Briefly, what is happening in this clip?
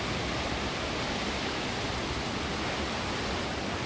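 Water pouring over a low concrete-and-stone weir and churning in a stream pool: a steady, even rush of falling water.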